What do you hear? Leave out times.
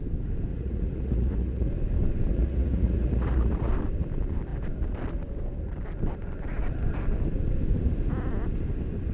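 Airflow buffeting a hand-held camera's microphone in tandem paraglider flight: a loud, steady, low rumble that wavers without letting up.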